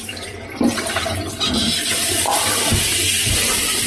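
Kitchen tap running onto a dirty plate and frying pan in a stainless-steel sink, with a few sharp knocks of the dishes being handled. The water noise builds from about halfway through.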